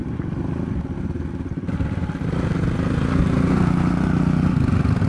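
Small dirt bike engine running, then revving up and holding higher revs from about halfway through as the bike pulls away.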